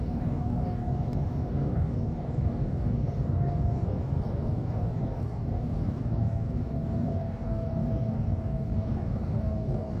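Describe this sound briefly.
Cabin noise inside the Shanghai Transrapid maglev train as it slows down: a steady low rumble, with a thin whine that falls slowly and evenly in pitch as the speed drops.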